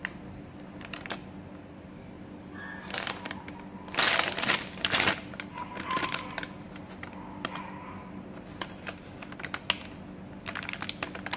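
Plastic KitKat Mini snack pouch crinkling as it is handled and turned over: scattered crackles and clicks, loudest in a burst of crinkling about four and a half seconds in.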